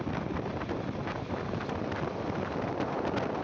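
Wind buffeting a handheld phone's microphone on a moving vehicle: a loud, steady rushing noise with the vehicle's running sound underneath and a few light knocks.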